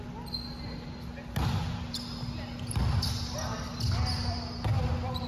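Volleyballs being struck and bouncing on a wooden gym floor: three loud smacks, about every second and a half, with a few softer ones between. Short high squeaks and voices go on in the background.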